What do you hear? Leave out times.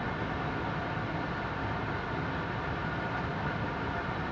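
Cabin noise on the upper deck of a JR East E4 series Max double-decker Shinkansen running at speed: a steady rumble and rush with faint steady tones.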